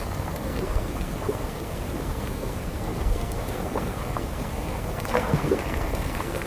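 Small waves lapping and washing against a rocky shoreline, with wind rumbling on the microphone and a few faint taps, a small cluster of them a little past five seconds in.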